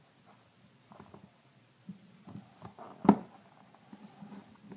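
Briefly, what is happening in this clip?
A stack of trading cards being handled, with small scattered scrapes and taps of card edges.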